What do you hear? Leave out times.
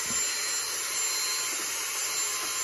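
Dyson stick vacuum running steadily with a high-pitched whine over its hiss, drawing dust from refrigerator condenser coils through an extension wand with a dusting tip.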